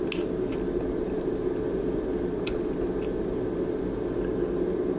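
Steady low background hum with a few light clicks from handling test-lead clips on a small metal instrument panel.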